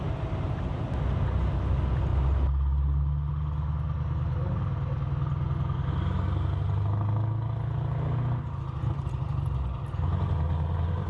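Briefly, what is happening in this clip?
Scania R500 truck's V8 diesel engine under way with an open, unsilenced exhaust, heard from inside the cab. The deep engine note dips briefly and shifts pitch in steps a few times.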